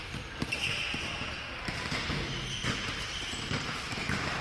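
Basketball bouncing on a wooden court floor, a few separate bounces, along with short high squeaks of sneakers on the court.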